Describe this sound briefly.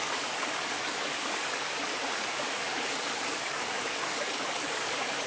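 Rushing water, a steady, even hiss with no rise and fall of breaking waves.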